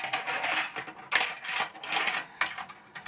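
Tech Deck fingerboard rolling across a hard plastic ramp in several short runs, each starting with a sharp clack and trailing off in a hissing roll, with hard plastic clatter.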